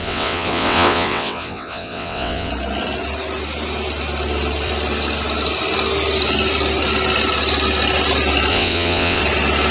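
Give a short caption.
Backhoe loader's diesel engine running with a steady low drone.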